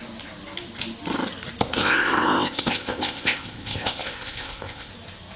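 A dog growling while it attacks a snake, with scuffling clicks throughout; the loudest growl comes about one and a half seconds in.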